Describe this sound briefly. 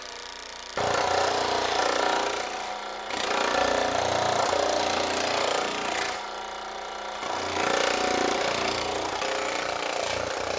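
Baileigh PH-19 reciprocating power hammer running, its die hammering rapidly on a sheet-metal panel to shrink it with a thumbnail die. The rattle cuts out and restarts several times.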